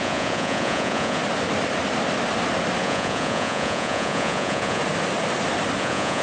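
The Akerselva River's waterfall and whitewater rapids rushing, a loud, steady roar of fast-flowing water.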